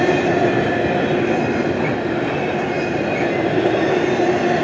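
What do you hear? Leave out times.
CSX double-stack intermodal freight train's well cars rolling past.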